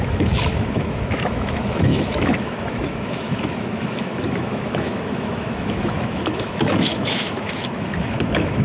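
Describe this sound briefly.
Water splashing and sloshing alongside a small fishing boat while a hooked queenfish is played at the surface. Wind buffets the microphone, and short knocks and splashes come through irregularly.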